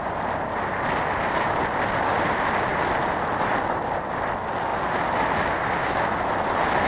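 Steady rush of wind and road noise from a big scooter riding along, growing slightly louder as it gathers speed.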